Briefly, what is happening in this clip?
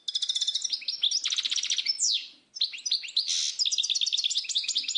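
European goldfinch singing.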